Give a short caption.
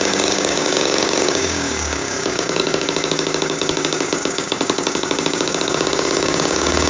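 Single-cylinder Stirlingkit model engine running on its newly fitted ignition.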